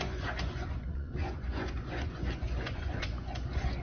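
Wooden spoon stirring thick, creamy sauce in a skillet, in quick repeated strokes, a few a second.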